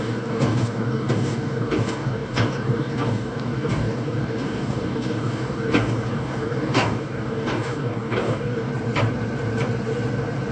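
Grill brush scraping back and forth over the hot grates of a Traeger pellet grill in about a dozen irregular strokes, over the steady hum of the running grill.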